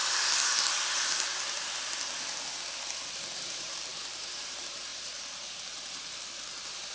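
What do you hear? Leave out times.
N-gauge model train running on TOMIX superelevated track, its wheels and motor making a steady hissing rattle.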